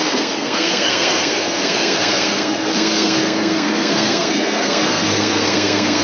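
Steady rush of water and wind from a small boat under way, with the boat's engine humming steadily underneath.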